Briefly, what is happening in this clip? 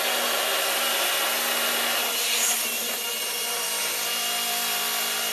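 Gyroscopic inertial thruster running: a steady mechanical whir with fixed tones.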